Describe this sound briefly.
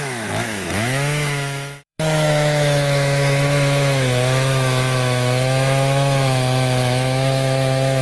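Two-stroke chainsaw running at full throttle while its bar cuts through thick pond ice to open a fishing hole.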